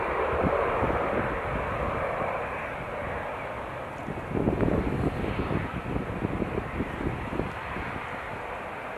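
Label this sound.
jet aircraft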